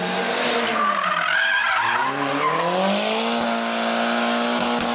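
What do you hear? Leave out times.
Rally car engines revving hard and dropping back over and over, with tyres squealing as the cars slide and spin on tarmac.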